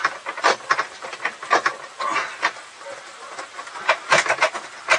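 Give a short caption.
Irregular sharp clicks and light scraping of a hand screwdriver working at a screw in an RV window valance.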